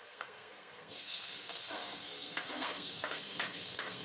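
Chopped onions dropping into hot oil in a steel wok and starting to sizzle: a loud, steady hiss that comes on suddenly about a second in. A few knife taps and scrapes on the chopping board sound over it as more pieces are pushed into the pan.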